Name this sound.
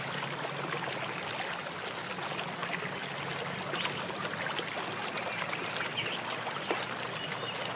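water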